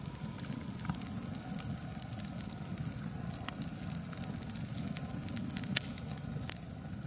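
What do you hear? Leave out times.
Campfire crackling, with scattered sharp pops over a low steady rumble, while crickets chirp steadily.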